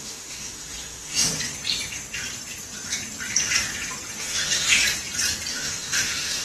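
Thin stream of water from a tap running into a ceramic sink basin, with irregular splashes and drips as a cat plays in the stream. Faint, growing louder near the end.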